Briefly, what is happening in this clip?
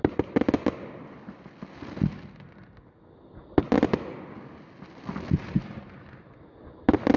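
Fireworks display.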